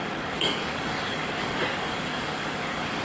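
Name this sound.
cutlery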